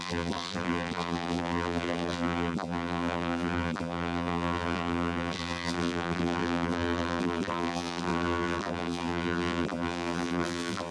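Food sizzling and frying in a wok, with the metal ladle stirring and sharp clanks against the wok about every second.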